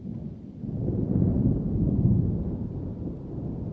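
A deep, thunder-like rumble that swells over the first second and a half and then slowly ebbs.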